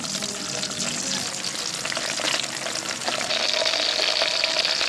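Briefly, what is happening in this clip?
Breadfruit slices deep-frying in hot oil, sizzling and crackling steadily, with metal utensils turning them in the wok.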